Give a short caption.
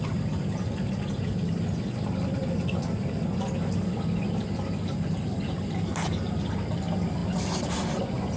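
Aquarium water bubbling and dripping from the tank's aeration, over a steady low hum.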